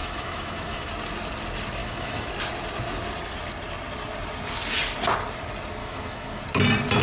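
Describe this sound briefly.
Sambal goreng kentang (diced potatoes in chilli sauce) frying gently in a pan, a low steady sizzle.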